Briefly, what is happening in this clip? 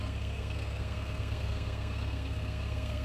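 JCB 3DX backhoe loader's diesel engine running steadily with a low, even drone.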